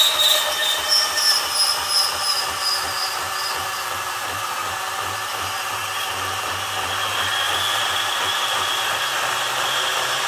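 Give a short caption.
Ridgid R8604 18V cordless compact band saw running at speed 5, its blade cutting through 2-inch steel angle iron about 3/16 inch thick.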